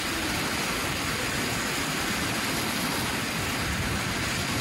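Small waves washing onto a sandy beach: a steady, even hiss of surf with a low, uneven rumble of wind underneath.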